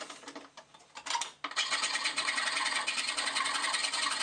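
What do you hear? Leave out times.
Hand rasp and round file scraping across an oak hammer handle, stroke after stroke.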